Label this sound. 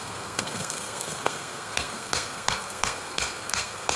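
hammer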